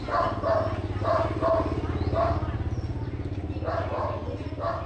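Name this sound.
dog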